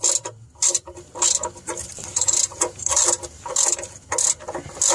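Socket ratchet wrench clicking in short bursts, about two a second, as it tightens the oil-pan drain plug back in after an oil change.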